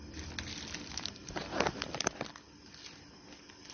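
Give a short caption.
Crinkling of a thin plastic kitchen glove being handled, in two bursts.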